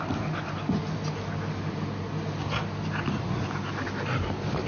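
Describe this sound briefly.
Rottweiler puppies panting and mouthing at a hand during play.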